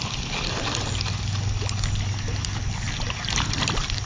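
Spinning reel being cranked to retrieve the lure: a faint, steady low whir with a few light clicks.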